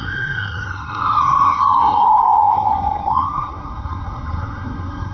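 Emergency vehicle siren wailing: its pitch falls slowly for about three seconds, then starts rising again. It is heard over the steady rumble of the motorcycle's engine and wind.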